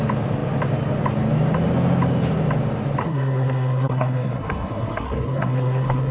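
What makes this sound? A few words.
truck engine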